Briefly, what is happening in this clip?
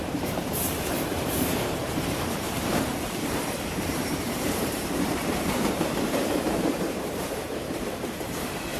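Autorack freight train passing close by: a steady rumble of steel wheels on the rails with a rhythmic clatter over the joints.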